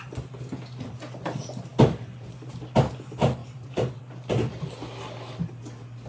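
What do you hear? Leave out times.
Irregular sharp knocks and clatter over a steady low hum.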